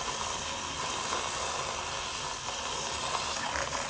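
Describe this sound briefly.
Handheld electric milk frother running steadily in a mug of coffee, its whisk churning and frothing the coffee with an even whir and hiss.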